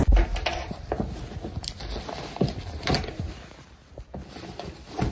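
Steady outdoor noise cuts off just after the start with a single loud knock; then scattered soft clicks, knocks and rustles of a tablet in a folio case and other things being handled and packed into a canvas tote bag.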